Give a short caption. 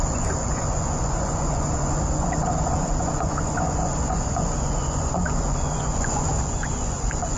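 Steady high-pitched chorus of insects, with faint scattered ticks and a low rumble underneath.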